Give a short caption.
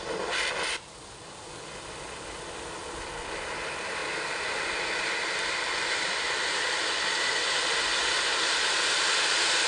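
Black Cat Titanium Fountain firework burning.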